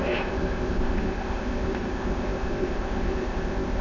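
Room tone: a steady low electrical hum with faint steady tones above it.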